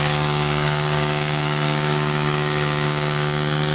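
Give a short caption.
New Holland 3630 tractor's diesel engine running hard under heavy load as it pulls a loaded trolley through soft ground.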